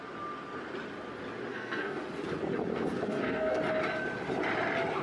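Blackpool's 1962 Illuminated Western Train tram approaching and passing on street track. Its wheels rumble and click over the rails, louder from about one and a half seconds in, with brief high squeals.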